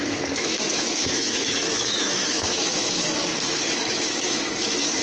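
Consul Maré CWL10 top-loading washing machine filling: water streams from the inlet into the tub onto the clothes with a steady rushing splash, and two faint clicks.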